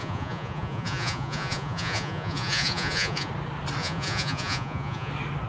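Irregular light clicks and scrapes of hands handling aerosol spray-paint cans and their plastic spray tips, with the loudest clicks about two and a half seconds in. A faint steady low hum sits underneath.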